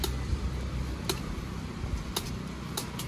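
Low steady rumble of road traffic, with four sharp clicks about a second apart.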